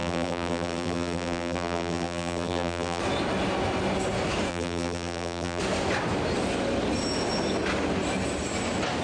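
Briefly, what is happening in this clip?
Autorack freight cars rolling past: a steady rumble and clatter of steel wheels on rail, with brief high-pitched wheel squeals now and then.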